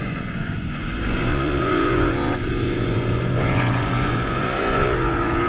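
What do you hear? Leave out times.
Single-cylinder 140cc pitbike engines revving hard from on board. The pitch climbs through the revs again and again and drops sharply as the rider shifts or backs off for corners.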